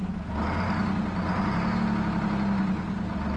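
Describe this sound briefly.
Detroit Diesel 12V71TT V12 two-stroke diesel engine running steadily at a fast idle, with a constant deep hum and a high whine wavering above it.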